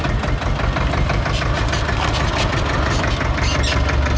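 SAME tractor's diesel engine running steadily as the tractor drives across rough grass: a loud, even low drone with a busy mechanical clatter over it.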